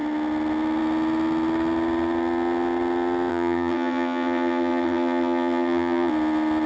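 Kawasaki Ninja 250R's parallel-twin engine running steadily at speed over a rush of wind noise. Its pitch creeps up slightly, then drops quickly about three and a half seconds in.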